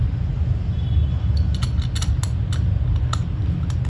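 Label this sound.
wristwatch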